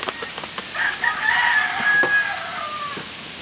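A rooster crowing once: a long call starting about half a second in and falling in pitch at its end, after a few sharp clicks.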